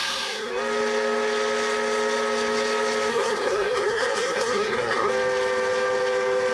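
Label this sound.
steam locomotive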